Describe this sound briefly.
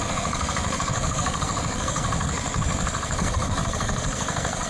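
Small engine of a homemade walk-behind power cultivator running steadily with a fast, even pulse while its tines churn hard, grassy ground.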